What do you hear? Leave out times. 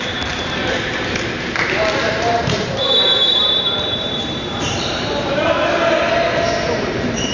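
Indoor volleyball play in a large, echoing gym. The ball is struck and bounces on the wooden court, players call out, and sneakers give repeated short, high squeaks on the hardwood.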